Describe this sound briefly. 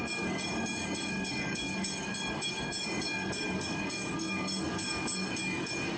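An old hybrid-type railway crossing bell ringing steadily.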